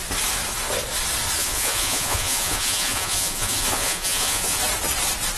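Paper towels being rubbed over the inside of a metal motorcycle primary cover: a scratchy wiping hiss made of many quick back-and-forth strokes.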